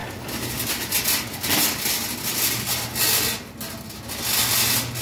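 Wire shopping cart rolling over a tiled floor, with rattling and rubbing noise that swells and fades every second or so, over a faint steady low hum.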